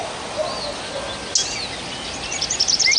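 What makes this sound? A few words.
songbird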